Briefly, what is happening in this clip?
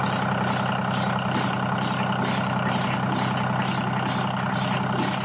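Diesel walking-tractor engine running steadily with an even knocking beat.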